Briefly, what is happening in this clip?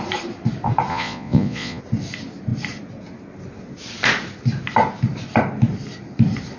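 A wooden rolling pin rolling out naan dough on a round rolling board (chakla), with irregular sharp clacks of pin against board as it is pushed back and forth.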